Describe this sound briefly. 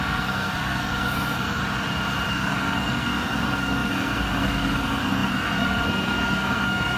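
6.7L Cummins turbo diesel of a Ram 5500 bucket truck idling steadily, powering the Altec boom's hydraulics, with a steady high whine over the engine drone.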